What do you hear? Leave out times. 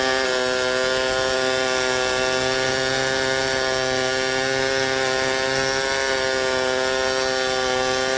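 Chainsaw running steadily under load as it rips lengthwise through a large timber in a freehand milling cut, its engine note dipping slightly a few times.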